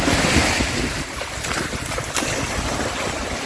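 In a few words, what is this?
ocean waves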